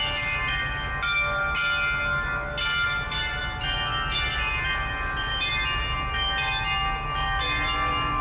Bergisch Gladbach, Deutschland - Bergisch Gladbach - noon city bells
Outside near the local market place - the sound of a public automatic city bell and the noon church bells. Passengers walking by on the cobblestone pavement.
soundmap nrw - social ambiences and topographic field recordings